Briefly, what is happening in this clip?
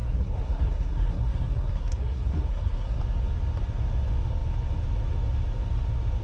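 Piston engines and propellers of a light twin-engine airplane running at taxi power.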